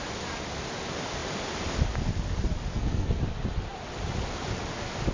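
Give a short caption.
Waterfall rushing down a rock face and over boulders, a dense steady roar of falling water. Low rumbles from wind on the microphone come and go through it.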